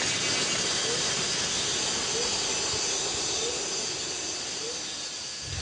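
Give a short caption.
A steady high hiss of forest insects, fading a little.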